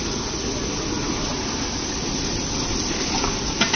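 Big iron kadai of dried-mango khata sizzling and simmering over a wood fire, a steady hiss, with a few scrapes and knocks of a stirring paddle against the pan near the end.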